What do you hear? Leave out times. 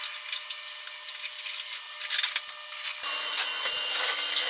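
A drill press boring into a softwood block, fairly quiet.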